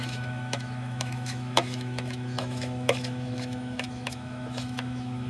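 Steady engine hum of a grass-cutting machine, with irregular sharp clicks over it.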